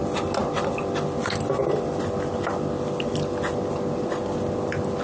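A person chewing a mouthful of fried milkfish and rice eaten by hand, with a few sharp mouth clicks and smacks, several of them close together about one and a half seconds in.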